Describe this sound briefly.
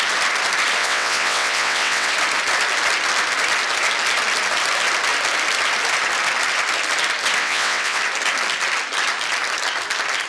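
Audience applauding.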